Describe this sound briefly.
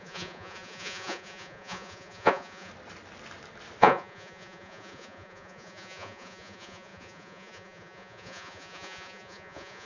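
Paper towels rustling and crinkling as raw potato sticks are laid on them and patted dry, with light clicks of the sticks being handled against a plate.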